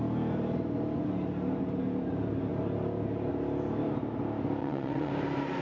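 Racing motorcycle engine running at a steady, fast idle, its pitch dipping slightly near the end.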